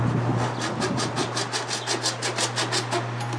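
Hand saw rasping across the plastic shell of a Magic 8 Ball in quick back-and-forth strokes, about five a second, easing off near the end, over a steady low hum.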